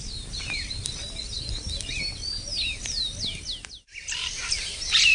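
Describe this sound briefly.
Birds chirping, many short downward-sliding chirps overlapping throughout.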